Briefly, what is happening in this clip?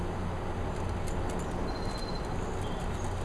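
Hand brace turning a spiral auger bit down into a timber beam.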